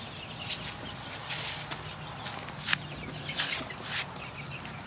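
A plastic tarp and rope being handled around a chick brooder: a series of sharp rustles and scrapes, with young chicks peeping faintly from inside.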